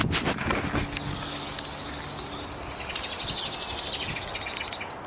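Small songbirds in a hedgerow: a few short falling chirps about a second in, then a fast high trill from about three seconds in lasting over a second. A few knocks and rustles sound in the first second.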